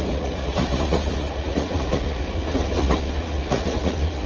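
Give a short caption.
Model trains running on parallel tracks, with a steady rumble and clickety-clack of wheels and motors.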